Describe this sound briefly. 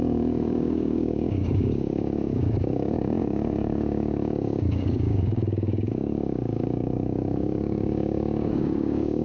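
Off-road vehicle engine running under way over sand.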